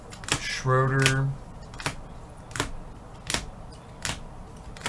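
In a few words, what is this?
clicking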